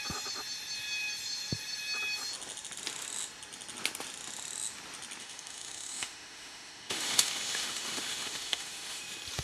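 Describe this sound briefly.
Leaves and stalks rustling as a person pushes through dense forest undergrowth.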